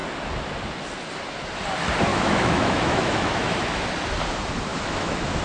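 Surf breaking and washing up a pebble beach, a steady wash that swells louder as a wave comes in about two seconds in.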